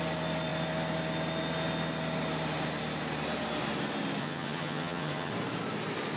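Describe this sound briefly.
Car engine and road noise heard from inside the cabin while driving.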